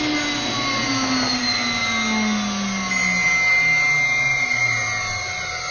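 CNC router spindle motor coasting to a stop after the cut, its whine falling slowly in pitch, with a steady high-pitched whine running beside it.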